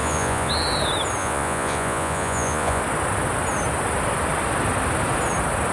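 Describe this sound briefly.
Forest ambience.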